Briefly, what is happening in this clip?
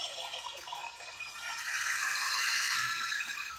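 Lionel Scout O-gauge toy steam train running around its Fastrack oval.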